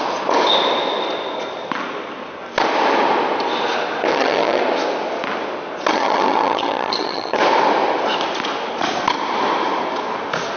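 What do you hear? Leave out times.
Tennis ball being struck by rackets and bouncing on an indoor hard court during a rally.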